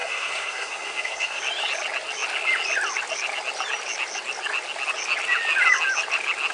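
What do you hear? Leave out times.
A chorus of frogs croaking in a steady, fast pulsing rattle.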